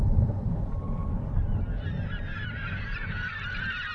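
A large flock of birds calling, many overlapping calls fading in about halfway through, over a low rumble that fades in the first half.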